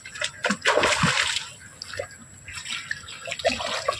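Pond water splashing and sloshing in two spells, the louder one about a second in and a second one around three to four seconds in.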